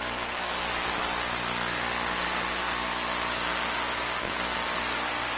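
Steady hiss with a low, constant hum, the static of an analog FPV video link's audio channel rather than the plane's motor. There is one sharp click about four seconds in.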